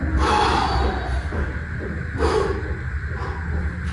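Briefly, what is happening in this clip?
A man breathing heavily.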